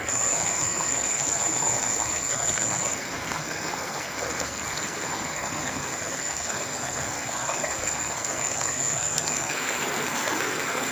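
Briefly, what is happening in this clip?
Water running steadily through a muddy irrigation channel and pouring from a pipe into a flooded paddy, a continuous rushing.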